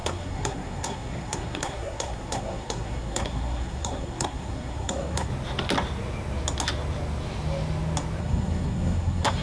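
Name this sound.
computer mouse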